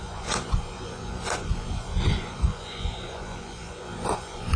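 A few short, sharp clicks of a computer mouse button, spaced apart, with quiet room tone between them; two come close together near the end.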